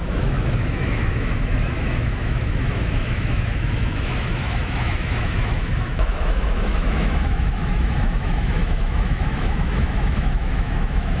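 N700-series Shinkansen bullet train passing through a station at full speed without stopping. The rush swells in within the first half-second, then holds as a loud, steady deep rumble of wheels on rail under a rushing hiss of air.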